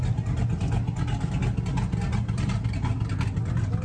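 Classic car's engine idling with a loud, deep exhaust rumble.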